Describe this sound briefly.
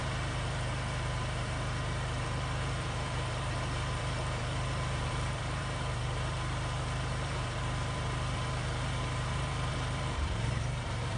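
614 cc, 20 HP Rotek V-twin petrol industrial engine running steadily.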